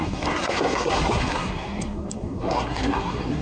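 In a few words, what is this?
fish splashing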